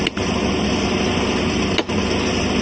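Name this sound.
machine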